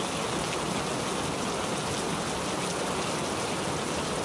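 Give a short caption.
Steady, continuous rain falling: an even hiss of many drops that holds at the same level throughout.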